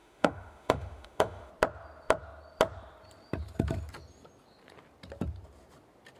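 Wood being struck hard with a hand tool: six even blows about two a second, with a ringing note hanging between them, followed by a few weaker, irregular knocks.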